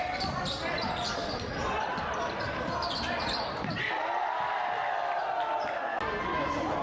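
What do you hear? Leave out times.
Basketball game in an echoing sports hall: a ball bouncing repeatedly on the court floor while players and spectators shout and call out.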